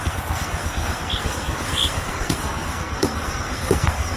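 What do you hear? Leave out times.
Dry grass stalks rustling and snapping with a few sharp clicks as bundles are laid and pressed by hand over a sown seedbed, over a faint steady chirring of insects.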